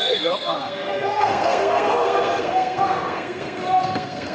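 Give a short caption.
A basketball bouncing on a hardwood gym floor, with voices of players and spectators echoing in the large gym throughout.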